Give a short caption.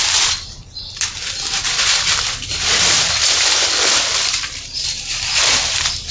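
Mango tree leaves rustling in gusts of wind.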